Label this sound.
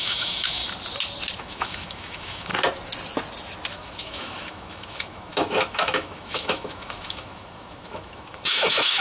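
air ratchet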